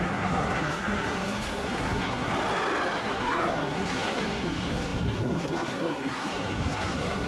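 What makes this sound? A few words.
freight train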